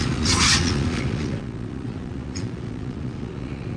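A crayon scratching briefly on paper about half a second in, then faint room tone with a small tick.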